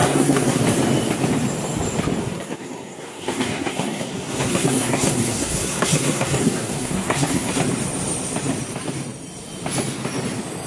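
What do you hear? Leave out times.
Container freight train rolling past close by.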